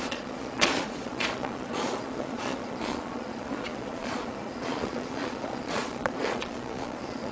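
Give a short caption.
Irregular rustling and scuffing of blankets and newspaper as a boxer bitch moves over her bedding and noses at her newborn puppy in a whelping box, with a few sharper knocks. A steady low hum runs underneath.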